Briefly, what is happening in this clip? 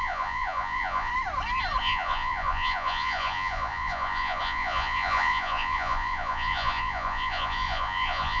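Emergency vehicle siren sounding loudly.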